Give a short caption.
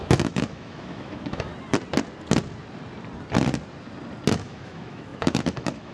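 Fireworks display.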